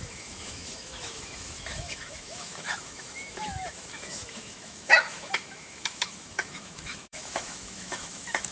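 Puppies whimpering and yipping in short scattered squeaks over a steady hiss, with a few sharp clicks past the middle and near the end.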